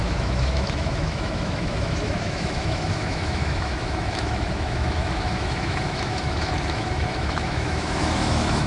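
Chicken pieces deep-frying in a large wok of oil, sizzling and bubbling steadily, over a low rumble.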